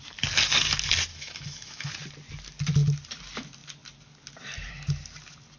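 Padded bubble mailers being handled on a wooden desk: paper and plastic rustling and sliding in the first second or so, with small taps and two dull thumps as a mailer is set down.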